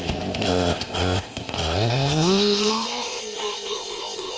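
Two-stroke gasoline chainsaw just started cold, choke off, running unevenly with a couple of short throttle blips, then revved up to a high, steady speed about two seconds in. Near the end the throttle is blipped several times in quick succession.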